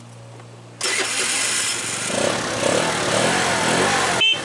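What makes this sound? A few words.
scooter engine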